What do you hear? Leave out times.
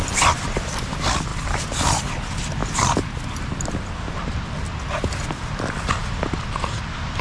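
A shar pei puppy playing in snow close to the microphone: many short, irregular crunches and dog noises as it digs and noses through the snow, over a steady low rumble of wind on the microphone.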